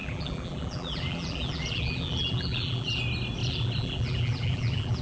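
Songbirds chirping over and over, many quick falling chirps one after another, over a low steady hum.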